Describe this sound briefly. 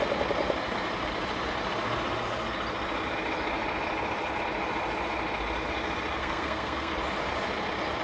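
Garbage truck engine running steadily at idle.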